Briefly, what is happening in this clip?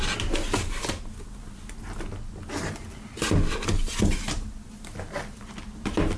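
Plastic DVD cases being handled and packed: irregular clacks as the hard cases knock together and against the table, with short sliding rustles as they go into a cardboard box.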